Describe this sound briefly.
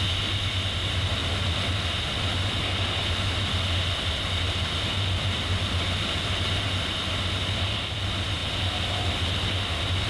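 Steady rush of airflow over a camera mounted on the tail of a PIK-20 sailplane in gliding flight: an even high hiss over a low drone.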